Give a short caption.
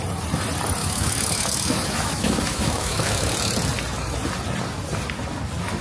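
A bicycle passing on a quiet street.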